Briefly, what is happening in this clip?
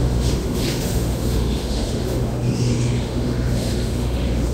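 Small birds chirping in the bushes: many short, quick calls sliding up and down in pitch, over a low steady rumble.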